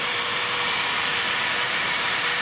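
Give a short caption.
Corded electric drill spinning a purple foam polishing pad with rubbing compound against a car's painted door: a steady whine over a hiss.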